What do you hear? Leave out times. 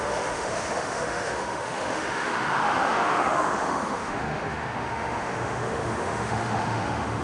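Street traffic: a car going by.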